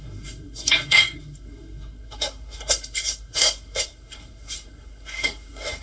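Glass mason jars filled with sauce being handled and set down on a granite countertop: a string of sharp clinks and taps, the two loudest close together about half a second in.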